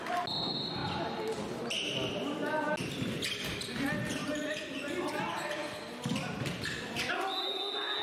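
Handball game on an indoor court: the ball bounces and strikes the floor, shoes squeak on the court, and players' voices ring out in the echoing hall.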